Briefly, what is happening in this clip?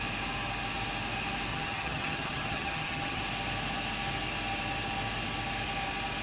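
Machine-shop machinery running steadily, a hiss with several high whining tones.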